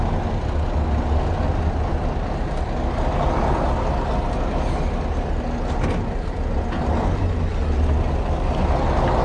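MAZ truck's diesel engine running in the cab while the truck reverses slowly, its note swelling twice as the driver gives it a little more throttle.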